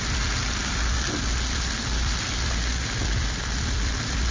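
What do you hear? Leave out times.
Sea bream frying on a hot flat-top griddle.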